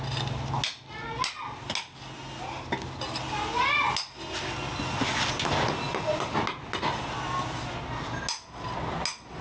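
Hand hammer striking stone in sharp, uneven blows, chipping pieces off a rock to rough out a sharpening stone, with lighter knocks and clicks between.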